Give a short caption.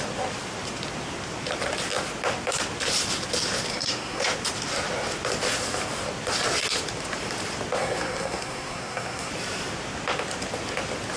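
Paper being folded and creased by hand into a paper airplane: irregular crinkles and short, sharp crackles as fingers press down the folds.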